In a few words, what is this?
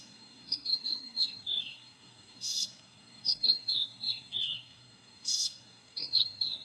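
bulbul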